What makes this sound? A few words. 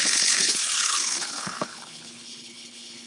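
polisher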